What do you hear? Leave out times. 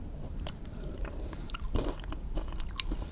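Close-miked chewing of crunchy arare rice-cracker bits from a frappuccino's whipped-cream topping, with many sharp, crisp crunches scattered through it.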